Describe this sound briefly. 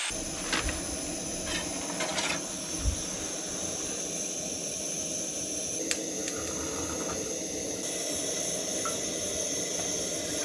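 A few faint handling clicks.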